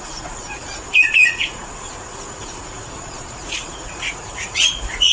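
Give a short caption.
Small birds chirping.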